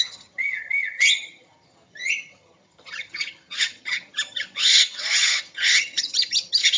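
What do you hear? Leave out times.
Javan myna singing.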